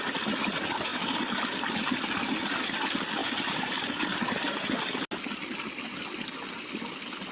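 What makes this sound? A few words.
brook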